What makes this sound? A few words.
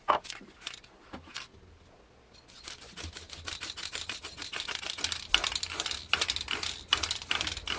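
spray paint can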